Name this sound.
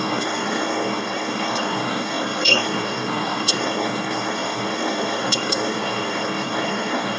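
lug nuts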